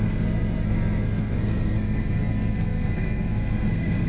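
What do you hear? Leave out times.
Helicopter engine and rotor running steadily in flight, heard from inside the cabin: a loud, even drone with a faint steady high whine above it.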